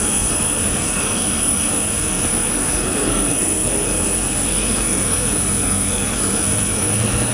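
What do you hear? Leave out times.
Steady engine and machinery noise with a constant high-pitched whine.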